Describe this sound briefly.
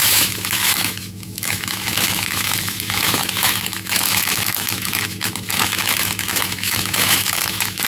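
Small plastic zip-lock bags of diamond painting drills crinkling and crackling irregularly as they are handled and unfolded.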